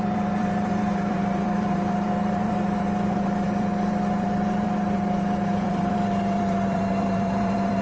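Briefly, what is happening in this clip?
Iveco Cursor 8 straight-six CNG engine of a Solaris Urbino 12 city bus idling steadily, heard from inside the passenger cabin as an even hum.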